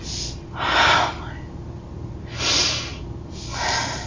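A woman breathing heavily in deep, audible sighs: three or four separate breaths, the loudest about a second in and two more near the end.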